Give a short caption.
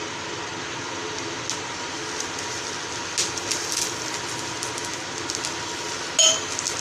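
Aval dosa batter sizzling on a hot griddle as it cooks and sets, a steady soft hiss with scattered sharp pops and crackles.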